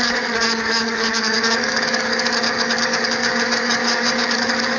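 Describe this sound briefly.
FPV quadcopter's brushless motors and propellers whining in flight, recorded from a camera on the frame. The pitch holds.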